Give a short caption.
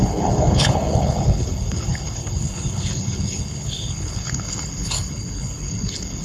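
Insects droning steadily in two high, even tones over the forest floor. Dry leaf litter rustles.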